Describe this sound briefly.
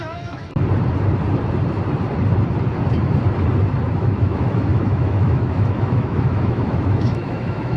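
Airliner cabin noise: the jet engines running at high power under a steady rush of air, heaviest in the low end, as the plane takes off and climbs.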